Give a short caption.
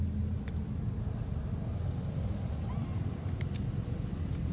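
Steady low outdoor background rumble.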